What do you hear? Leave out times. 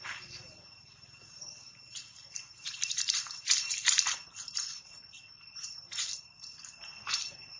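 A steady, high-pitched insect chorus drones throughout.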